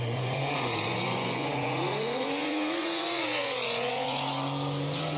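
BMW E90's N55 turbocharged straight-six with a catless VRSF downpipe, accelerating hard as it pulls away, heard from a car alongside. Its note climbs, drops sharply about three and a half seconds in, then holds steady.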